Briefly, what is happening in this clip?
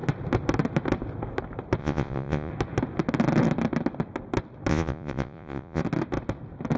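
Fireworks display: sharp bangs and crackle of bursting aerial shells.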